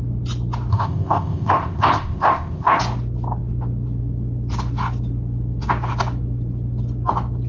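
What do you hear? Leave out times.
Kitchen knife chopping salad vegetables on a cutting board.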